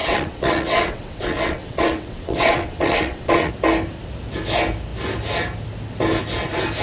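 Pastel pencil scratching over Pastelmat paper in quick short strokes, about three a second, with one longer rubbing stroke about five and a half seconds in and fewer strokes near the end.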